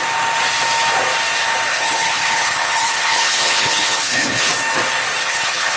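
Straight grooming scissors snipping through a dog's fluffy coat, faint against a steady background hiss, with two brief louder swishes about halfway through.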